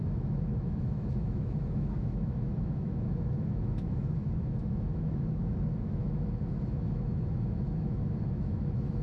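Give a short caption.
Steady cabin noise inside an Airbus A320 descending on approach: a deep, even rush of airflow and engine noise, with a faint steady whine on top.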